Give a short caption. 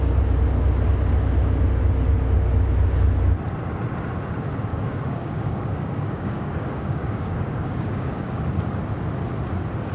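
Low rumble of large passenger ferries' engines heard across the water, with a faint steady hum.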